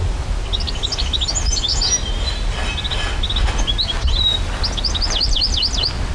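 A bird singing in three runs of quick high chirps, over a steady low rumble with a few soft thumps.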